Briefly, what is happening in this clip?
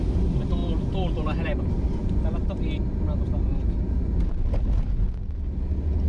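Audi A6 2.8 V6 heard from inside the cabin while driving on the road.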